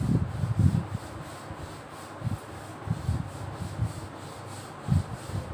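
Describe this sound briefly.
Chalkboard duster wiping chalk off a chalkboard.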